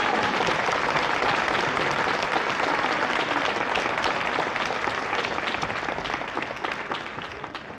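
Studio audience applauding: many hands clapping, starting suddenly and dying away near the end.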